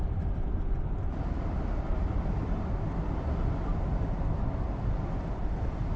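Steady in-cabin drone of a 1970 Buick Estate Wagon's 455 V8 cruising at highway speed, a low rumble with tyre hiss off the wet road that grows about a second in.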